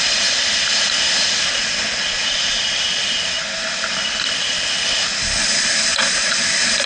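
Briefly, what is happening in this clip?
Steady rush of airflow over the camera during paraglider flight.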